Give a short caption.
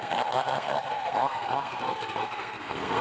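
Homemade engine-driven circular sawmill running loud and steady.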